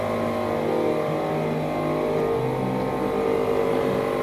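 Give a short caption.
Milwaukee M12 cordless tire inflator's compressor running steadily under load, pumping a truck tire from below 50 PSI toward 80 PSI. Its tone shifts a little a few times.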